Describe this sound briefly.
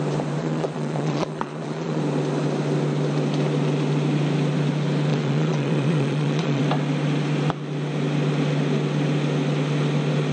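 Jeep driving on a dirt trail: a steady engine drone under tyre and wind noise.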